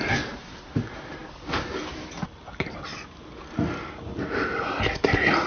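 A person breathing heavily close to the microphone, in short breathy bursts, with a few light clicks and knocks from handling the camera.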